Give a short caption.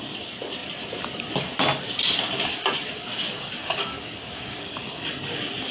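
Scattered light clicks and taps of a metal spoon against bowls and dishes.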